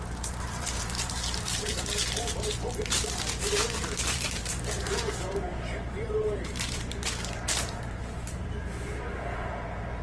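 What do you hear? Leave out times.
Clear plastic wrapper on a pack of trading cards crinkling and tearing as it is pulled open by hand.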